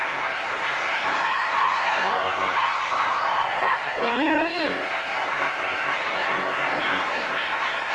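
Studio audience applauding steadily, with voices talking over it.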